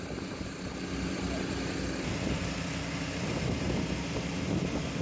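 A ship's engine running with a steady hum, with people talking in the background.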